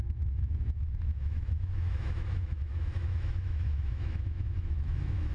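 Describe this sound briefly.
Subaru WRX's turbocharged flat-four engine working hard through an autocross course, its revs rising and falling through the corners, over a deep, steady rumble.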